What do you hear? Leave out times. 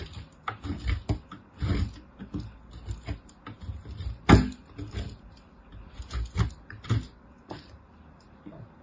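A piece of bar soap rubbed and scraped against a metal box grater: irregular runs of short, crisp scraping strokes and clicks.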